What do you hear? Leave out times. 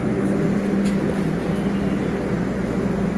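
Steady drone of a stationary Jayakarta Premium passenger train standing at the platform: an even engine-like hum with a held pitched tone.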